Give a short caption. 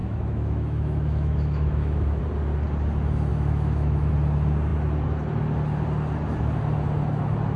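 City street traffic.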